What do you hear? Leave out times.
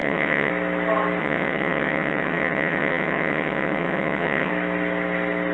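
Steady electrical hum with several evenly spaced overtones, the noise floor of a night-vision security camera's recording.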